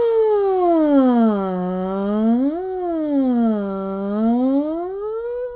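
A woman's voice singing one unbroken "ah" that slides from high down to low, rises part way, dips low again and climbs back up to high at the end: a vocal pitch-glide exercise following a path lower and higher.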